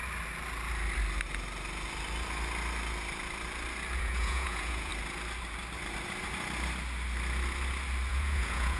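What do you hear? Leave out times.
Go-kart's small petrol engine running under the driver as the kart laps, its pitch rising and falling with the throttle through the corners. A heavy low rumble comes and goes from wind buffeting the onboard microphone.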